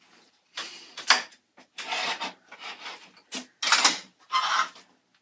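Clothes being handled: fabric rustling and rubbing in about six short bursts as garments are moved and laid aside.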